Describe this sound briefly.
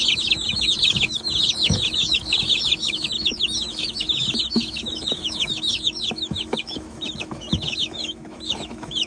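A brood of 19-day-old chicks of mixed breeds peeping continuously, many quick high chirps overlapping, over a steady low hum.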